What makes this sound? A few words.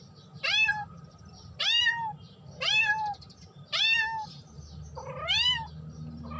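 kitten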